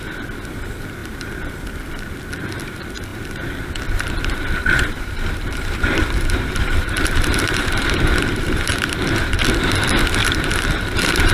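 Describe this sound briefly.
Mountain bike ridden fast downhill on a dirt and gravel track: tyres crunching on the ground and the bike rattling over bumps, with a steady rushing noise.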